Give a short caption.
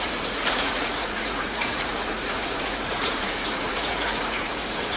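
Steady rain falling on wet pavement: an even hiss with many scattered drop taps.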